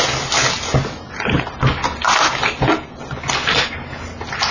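2019-20 Upper Deck SP Authentic hockey card packs being handled and torn open, their wrappers crinkling in irregular short bursts.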